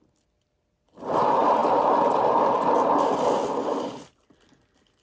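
Hand-spun painting turntable under a wet acrylic pour, giving a steady noisy whir for about three seconds that starts and stops abruptly.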